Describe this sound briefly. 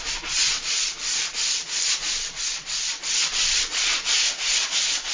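Rusty steel stovepipe section being sanded by hand with sandpaper to strip the rust: a quick, even run of scratchy back-and-forth strokes.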